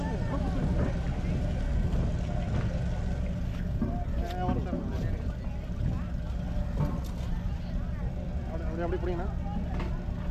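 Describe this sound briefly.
An engine running steadily with a low, even hum, with men's voices talking over it now and then.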